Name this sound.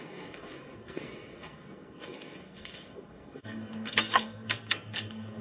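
metal clinks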